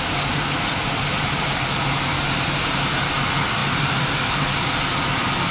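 Plasma cutter cutting through the steel shell of an A/C compressor: a steady hiss of the arc and air, with a low steady hum beneath it.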